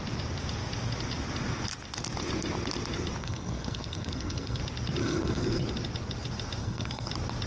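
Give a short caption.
Scattered sharp clicks and taps, irregularly spaced, over a steady high hiss: handling noise from a handheld camera held up to a night sky.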